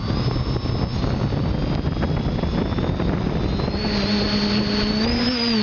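Electric motors and propellers of an RC quadcopter, heard from its onboard camera: a loud steady buzz with a high whine that slowly rises. Late on, a strong hum climbs slightly, then drops steeply as the motors slow, with a sharp click just before the end.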